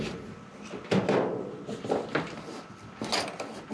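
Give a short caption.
Hands working a plastic bypass humidifier housing and its fittings: a series of irregular clicks, knocks and thuds.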